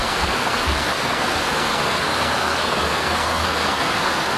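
Heavy rain mixed with hail pelting down, a steady, dense hiss.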